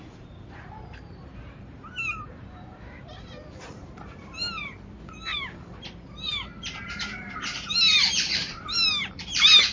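Kitten meowing over and over in short, high calls that fall in pitch, about one a second, getting louder toward the end. A brief scuffling noise comes in among the later meows.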